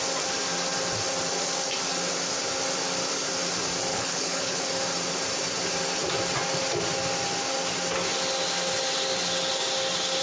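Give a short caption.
Mitsubishi MH-50C horizontal machining center running with flood coolant spraying: a steady hiss under a steady whine of several tones.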